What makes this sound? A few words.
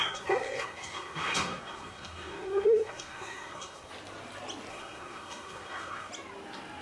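dog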